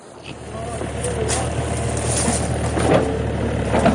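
Excavator engine running at a steady idle, a low hum that fades in over the first second.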